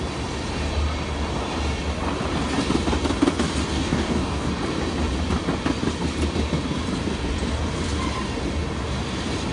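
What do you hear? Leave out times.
Freight train of tank cars rolling steadily past a level crossing: a continuous low rumble with the wheels clattering over the rails.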